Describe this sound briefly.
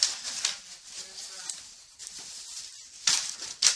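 Cardboard shipping box being opened and dug through by hand: flaps and packing rustling and scraping.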